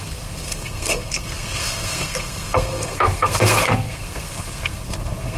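A metal mess tin's handle and chopsticks clinking against the tin as it is picked up: a quick cluster of sharp metallic clinks with brief ringing, about two and a half to four seconds in. Faint small tableware and eating noises otherwise.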